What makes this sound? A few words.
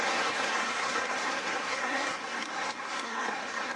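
audience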